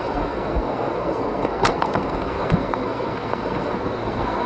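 Steady rush of creek water, with a handful of sharp clicks and knocks clustered about two seconds in.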